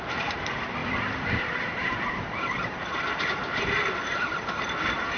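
Fishing reel being wound in: a whirring, whining tone that starts about half a second in, wavers with the cranking and stops abruptly at the end.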